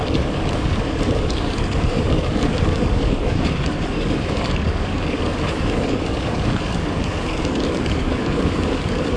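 Wind buffeting the microphone while cycling in the rain, over a steady wet rushing hiss, with faint scattered ticks.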